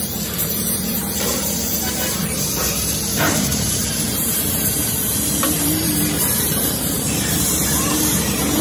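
Handheld gas torch hissing steadily as its flame melts a lead stick onto the cell posts of a lead-acid battery.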